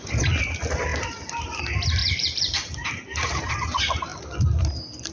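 House sparrows chirping, and doves' wings flapping in short flurries as they flutter down to land.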